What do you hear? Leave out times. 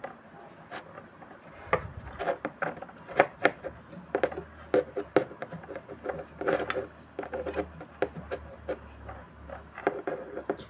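A cloth being rubbed and pushed around inside a sewing machine's bobbin and rotary-hook compartment, with irregular small knocks and scrapes against its plastic and metal parts.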